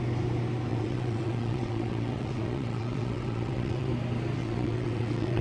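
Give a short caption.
Steady low electrical hum with a light hiss over it, unchanging throughout.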